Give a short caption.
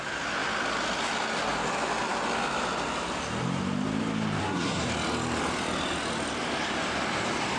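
Jet airliner engines running across an airfield: a broad steady roar that swells and fades in long waves.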